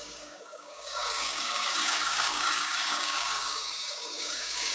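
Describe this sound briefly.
Cordless drill spinning a round sanding pad against a silver birch bowl turning on a lathe, power-sanding with 400-grit abrasive.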